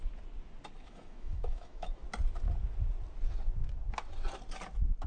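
A hand trowel scraping and knocking against the inside of a black plastic mixing bucket as wet cement-based repair mortar is worked out of it. The sound is a run of irregular scrapes and clicks that grow busier near the end.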